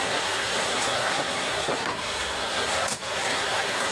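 Boat engine running steadily under a bed of wind and water noise, with a couple of sharp knocks about two and three seconds in.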